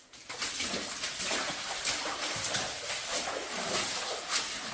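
Rubber boots wading through shallow muddy water, an irregular run of splashing, sloshing steps that starts about half a second in.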